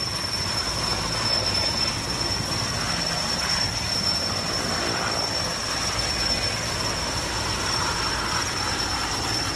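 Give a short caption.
Erickson S-64 Air-Crane heavy-lift helicopter hovering with a sling load: its twin turboshaft engines and rotors make a loud, steady noise with a constant high-pitched whine.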